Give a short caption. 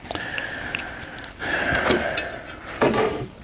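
Handling sounds of a long metal straightedge being slid and set across a board, and a marker drawing a line along it.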